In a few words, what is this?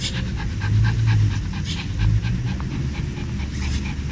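dog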